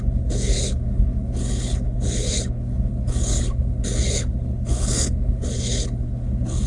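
Barn owl nestlings giving their harsh, breathy hissing 'snore' calls, the begging call of barn owl chicks, repeated a little more than once a second over a steady low hum.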